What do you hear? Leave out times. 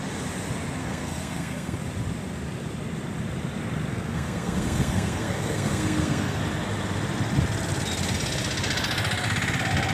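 Road traffic passing close by: motorcycles and scooters.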